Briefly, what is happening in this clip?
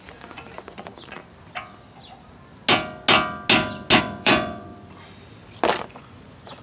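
Hammer blows staking a new CV axle nut into the groove on the axle shaft so that the nut can't back out.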